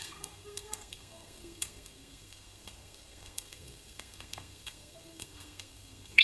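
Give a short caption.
A dosa sizzling faintly on a hot tawa, with a steel spatula scraping and tapping against the pan from time to time. Late on, one sharp metal clink rings out, louder than the rest.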